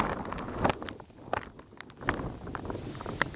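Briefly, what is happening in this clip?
Plastic bag wrapped over a camcorder crinkling and rustling against the microphone as it moves, mixed with gusting wind buffeting the mic.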